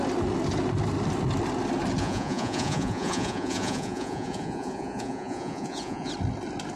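Mahindra 415 tractor's diesel engine running under load while the rear rotavator churns through the soil, with scattered clicks and knocks. The sound gradually grows fainter as the tractor pulls away.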